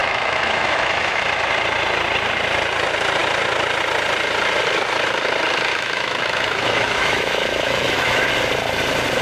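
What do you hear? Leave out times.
Police Eurocopter EC135 helicopter approaching and landing: steady loud rotor and turbine noise.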